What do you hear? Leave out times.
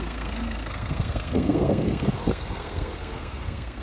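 Street ambience: a low, steady rumble of car engines and traffic.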